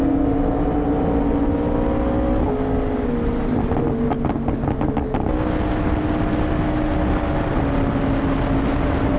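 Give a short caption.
Yamaha R1's inline-four engine under way at freeway speed, its note repeatedly climbing and dropping back as the throttle is worked, over a steady rush of wind.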